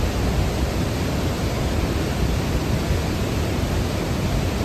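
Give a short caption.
Thirparappu Falls in flood: a torrent of floodwater pouring over the falls and churning below, heard as a steady, unbroken rush.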